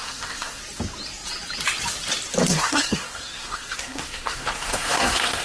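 Water trickling and splashing around a small canoe as it moves, with scattered light knocks and clicks and a short dull thump about two and a half seconds in.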